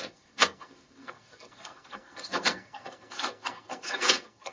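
Irregular metal clicks and scrapes as a stacked dado blade and its arbor nut are fitted by hand onto a Makita 2708 table saw's arbor.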